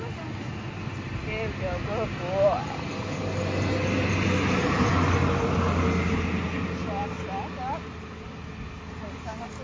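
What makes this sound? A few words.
passing car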